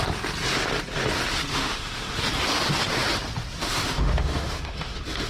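Plastic bags and cardboard packaging rustling and crinkling as a gloved hand rummages through discarded food packages, with a dull thump about four seconds in.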